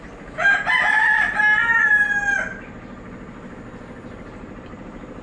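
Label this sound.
rooster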